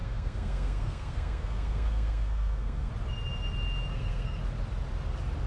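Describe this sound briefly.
Street traffic: a steady low rumble of passing cars and buses.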